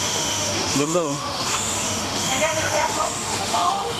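Small toy quadcopter drone's propellers whining at a high pitch that swings up and down several times as it hovers and manoeuvres.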